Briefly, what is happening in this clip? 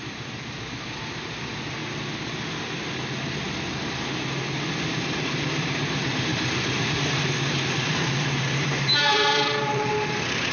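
A diesel locomotive hauling an Argo Parahyangan express passes close by, its engine hum growing louder as it nears.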